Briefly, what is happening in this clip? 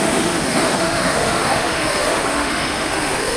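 Kmart 2000 W vacuum cleaner running steadily on carpet, a steady motor whine over its airflow noise.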